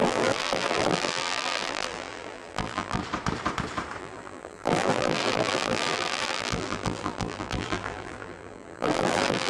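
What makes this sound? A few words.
fireworks cake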